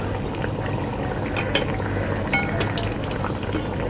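Spinach vadas deep-frying in oil in a kadhai on a medium-to-low flame: a faint, steady sizzle with scattered crackles and a few sharper ticks, as a slotted spoon moves through the oil.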